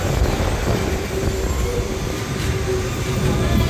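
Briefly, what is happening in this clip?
Petrol being pumped through a forecourt dispenser nozzle into a car's fuel tank, over a steady low rumble.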